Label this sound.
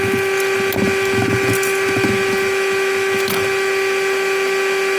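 electrical hum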